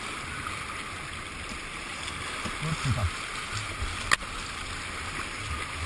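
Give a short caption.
Fast, swollen river water rushing steadily around a kayak, the river high with a dam release.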